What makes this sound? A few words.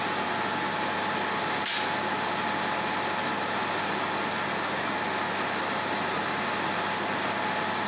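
fan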